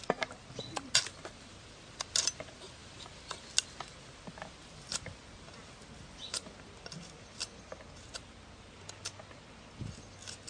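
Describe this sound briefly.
A large kitchen knife chopping small green fruit on a wooden cutting board.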